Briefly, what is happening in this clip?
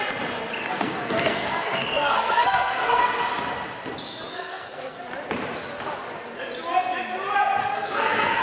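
A basketball game: a ball bouncing on a hardwood court among players' and spectators' shouts and calls, echoing in a large hall.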